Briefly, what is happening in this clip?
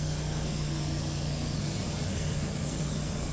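Gas engine of an EZ Boardwalk 40 bandsaw mill running steadily under load while the band blade saws along a log, the saw head pushed by hand down the track.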